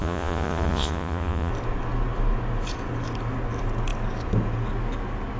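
Workbench sounds: a steady low hum with a few light clicks and taps, about a second in, around three seconds in and near four and a half seconds, from small items being handled on the bench.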